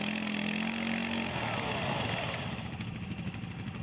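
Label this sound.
ATV engine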